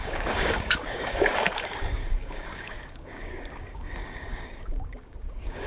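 Pond water sloshing and splashing as a hunter moves through it to a downed teal, then lifts the bird out of the water, dripping, about three seconds in.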